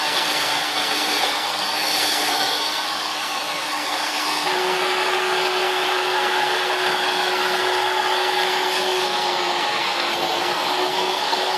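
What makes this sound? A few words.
vacuum cleaner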